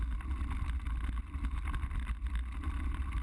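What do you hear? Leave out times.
Wind rumbling on the microphone of a bicycle-mounted camera, with the rattle and crunch of mountain bike tyres rolling over a loose gravel road.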